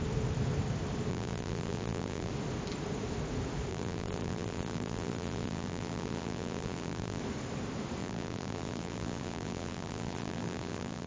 Recorded near a farmhouse with crickets in the garden. In the distance you can sometimes hear cars from a road.
Recorded in Gasel, Switzerland.